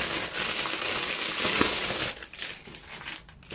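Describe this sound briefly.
Clear plastic packaging crinkling and rustling as bundles of bagged diamond painting drills are handled and the outer wrap is pulled off, with a couple of brief lulls.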